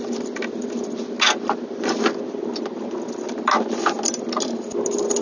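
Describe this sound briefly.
Hand work on a desktop laser's exhaust fan: a screwdriver and small metal parts clicking and clinking irregularly as the stock 4-inch fan is unscrewed from the back panel and a duct hose clamp is fitted.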